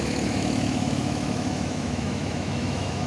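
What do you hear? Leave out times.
Heavy truck engines running steadily as the trucks climb towards the roadside: a continuous engine hum with road noise.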